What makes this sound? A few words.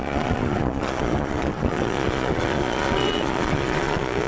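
motorcycle engine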